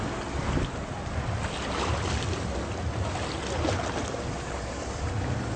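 Shallow sea water washing against shoreline rocks, with wind noise on the microphone.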